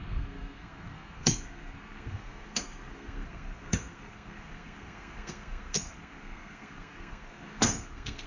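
Casino chips clicking against each other as stacks are picked up and set down to move bets, about six sharp, separate clicks at uneven intervals, the loudest near the end.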